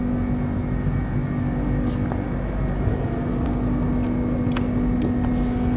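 A steady low hum with one constant tone, and a few light clicks about two, four and five seconds in.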